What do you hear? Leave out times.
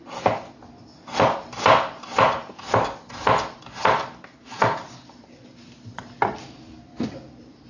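Kitchen knife chopping beetroot on a wooden cutting board.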